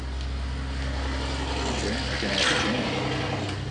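A passing motor vehicle: a low rumble, with a rush of noise that swells and fades between about two and a half and three seconds in.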